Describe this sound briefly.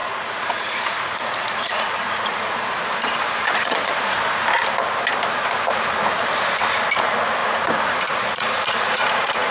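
Metal hand tools clinking and clicking as pliers, wrenches and a brake-line flaring bar are handled and set against one another on the floor pan, with scattered sharp clinks throughout.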